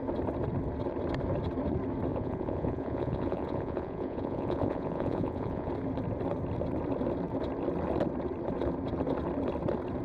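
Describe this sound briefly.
E-bike tyres rolling and crunching over a loose, stony gravel track on a steep climb, as a steady rumbling noise with frequent sharp clicks and rattles from stones and the jolting bike.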